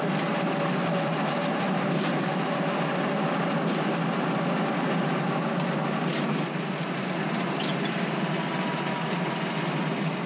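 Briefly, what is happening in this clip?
1956 Chrysler Windsor's 354 Hemi V8 running under way, heard inside the cabin together with road noise.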